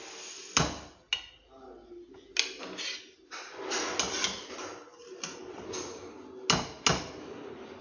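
Scattered metal clanks and knocks of a steel slotted spoon against a steel kadhai and nearby pots, about a dozen separate hits, as boiled gram-flour rolls are lifted out of their water.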